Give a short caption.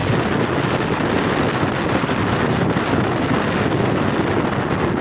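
Steady wind rumble on the microphone of a phone held at the window of a car driving along a dirt track, with the car's running noise underneath.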